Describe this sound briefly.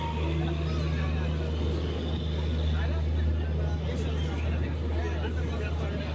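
Passenger train rolling slowly along a station platform, heard from the coach door: a steady low rumble, with voices and chatter from the crowded platform on top.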